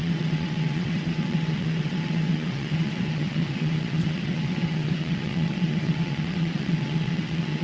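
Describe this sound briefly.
Steady cabin noise inside a Boeing 787-8 on final approach, heard from a seat over the wing: a low, even rumble of airflow and engines with a faint steady high tone above it.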